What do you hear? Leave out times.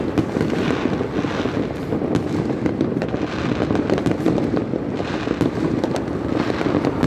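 Many fireworks and firecrackers going off at once: a dense, unbroken crackle of overlapping pops and bangs.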